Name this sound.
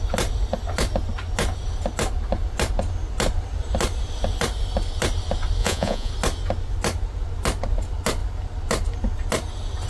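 clicks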